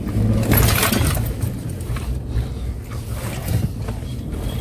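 Engine and road noise inside a pickup truck's cab while driving: a steady low rumble under a hiss of tyres and air, with a brief louder rush about a second in.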